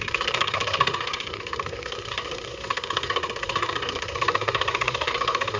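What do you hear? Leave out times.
Scroll saw running and cutting a dovetail in a wooden board, the blade's rapid up-and-down chatter over a steady motor hum.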